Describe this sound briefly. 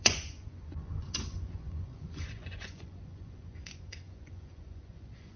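Scissors snipping through sweet potato vine stems: a series of short, sharp snips.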